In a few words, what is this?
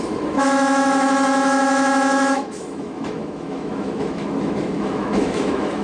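train horn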